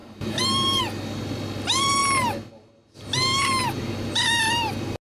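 Young ginger kitten meowing four times in high-pitched, arching calls, the last one shorter and wavering, then cut off abruptly.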